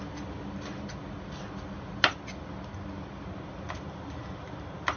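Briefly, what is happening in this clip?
Kitchen knife slicing red chilies on a cutting board.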